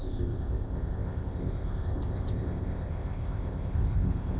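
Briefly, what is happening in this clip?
Low, steady rumble of outdoor wind noise, with a few short downward-sliding bird chirps.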